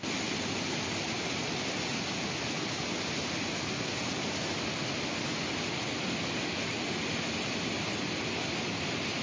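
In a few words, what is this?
rushing water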